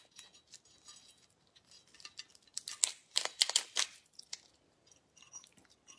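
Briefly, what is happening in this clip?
Langoustine shells cracked and peeled by hand, mixed with crunchy chewing.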